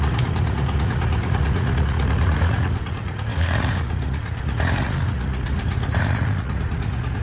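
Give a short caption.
John Deere 1010 industrial tractor's four-cylinder engine running steadily at idle, with an even low pulse.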